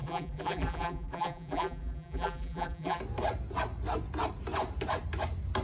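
Hand file or rasp scraping back and forth on the end of a wooden board, in even strokes about three a second.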